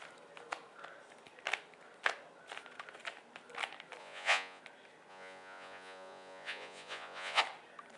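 Rubik's cube being turned by hand: quick, irregular plastic clicks and clacks as its layers are twisted, the loudest a sharp clack about four and a half seconds in and another about seven and a half seconds in.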